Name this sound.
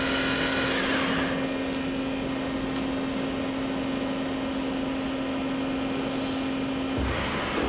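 CNC lathe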